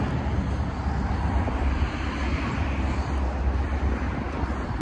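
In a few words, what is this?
traffic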